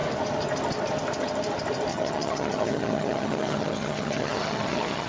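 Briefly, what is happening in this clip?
Tyre-factory machinery running.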